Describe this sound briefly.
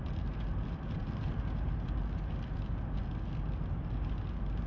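Road noise heard from inside a moving vehicle.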